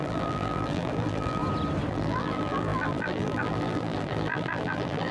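A few short animal calls in two quick groups over a steady low hum, with a thin high steady tone coming and going.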